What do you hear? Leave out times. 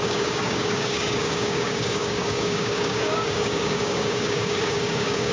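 Steady din of barge-unloading machinery and cobblestones pouring down a steel chute, with a low steady hum.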